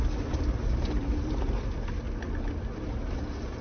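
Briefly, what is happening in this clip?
Cabin sound of a Jeep Gladiator crawling along a gravel dirt track: a steady low rumble of engine and tyres.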